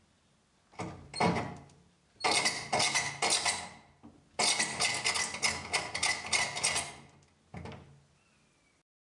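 Loud rattling and clattering of hard objects in four bursts: a short one about half a second in, two long ones of about two seconds each, and a brief one near the end.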